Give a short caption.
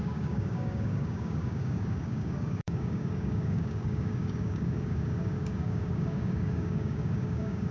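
Steady rumble of a Boeing 787-10 cabin in flight by a window over the wing: engine and airflow noise, with a faint steady hum on top.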